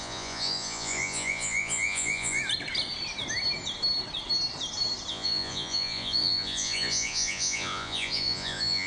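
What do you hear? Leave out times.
Several birds chirping and singing, with a rapid high trill that comes and goes.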